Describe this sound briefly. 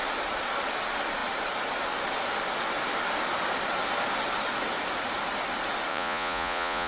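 Rain falling fast on wet pavement: a steady, even hiss of countless drops splashing.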